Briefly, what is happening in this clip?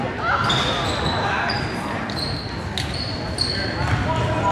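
Basketball game sound in a gymnasium: a ball bouncing on the hardwood floor, sneakers squeaking in many short high chirps, and players and spectators calling out, all echoing in the large hall.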